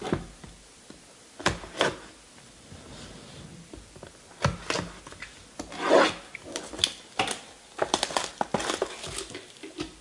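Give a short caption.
Plastic shrink-wrap being torn and crinkled off a small trading-card hobby box, with taps and rubbing as the box is handled.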